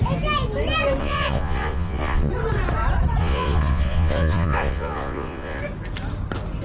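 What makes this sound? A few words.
voices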